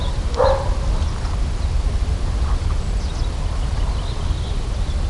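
A dog barking twice in quick succession, about a second apart, over a steady low rumble.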